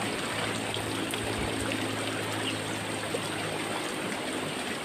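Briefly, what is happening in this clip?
River water flowing and trickling steadily.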